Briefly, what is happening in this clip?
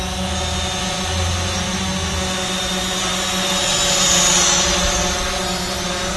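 Visuo mini quadcopter drone hovering and climbing after an auto takeoff.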